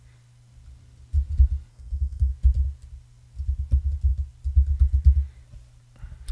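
Typing on a computer keyboard, in several quick runs of keystrokes heard as dull thumps with light clicks, starting about one and a half seconds in.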